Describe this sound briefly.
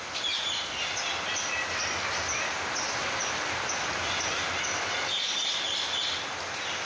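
Ring-necked parakeets calling in an aviary.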